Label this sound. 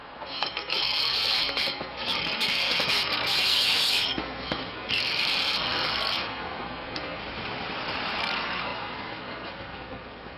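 diesel train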